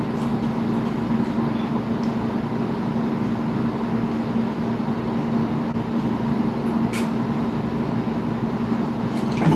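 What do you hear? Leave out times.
Plastic gallon water jug being handled over a steady low room hum.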